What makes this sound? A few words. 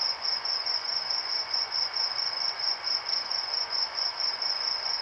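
cricket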